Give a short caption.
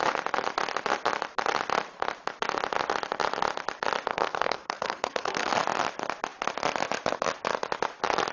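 A string of Chinese firecrackers going off, a continuous rapid crackle of sharp pops with no break.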